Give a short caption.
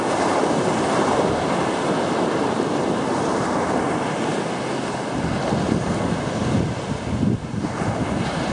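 Small waves breaking and washing up a sandy shore, with wind buffeting the microphone.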